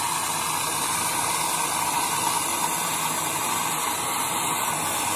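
Gas brazing torch burning with a steady rushing hiss as its flame heats a copper pipe joint on a refrigerator's refrigerant line.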